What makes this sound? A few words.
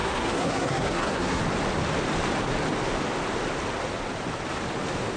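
ocean waves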